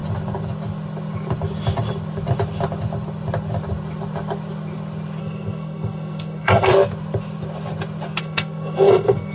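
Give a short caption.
A screwdriver working the throttle-plate screws out of a BMW S38 aluminium throttle body: scattered sharp metal clicks and knocks.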